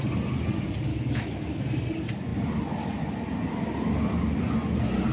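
Steady low mechanical rumble with a few light taps.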